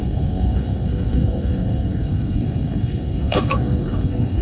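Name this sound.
insects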